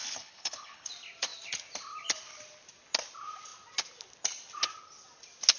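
Machete blows chopping into tender coconuts: sharp, separate chops at uneven intervals, about nine in all. Short bird calls sound between the chops.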